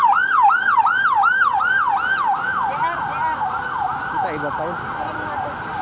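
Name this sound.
siren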